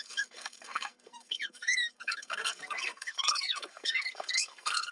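Young children's high-pitched chatter and squeals, with the crinkle of plastic snack wrappers being handled.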